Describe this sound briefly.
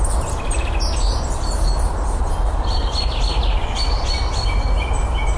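Woodland ambience: birds calling and chirping on and off over a steady low background noise.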